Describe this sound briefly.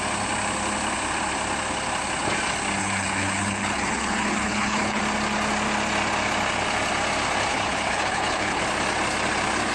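Truck engine running steadily with its hydraulics working as the outrigger leg is lowered by remote control.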